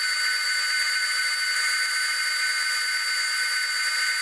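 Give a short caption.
Benchtop spindle sander with a 240-grit sleeve running with a steady high-pitched whine while the sharp edges of an acrylic sheet are sanded.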